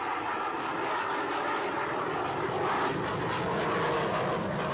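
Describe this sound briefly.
F-15 Eagle's twin jet engines at high power as the fighter pulls up from a slow pass into a vertical climb.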